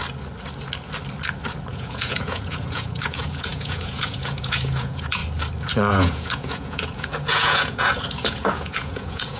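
Close-miked chewing and biting of raw yellowtail wrapped in white kimchi: many small wet clicks and crunches. A short hum of approval comes about five and a half seconds in.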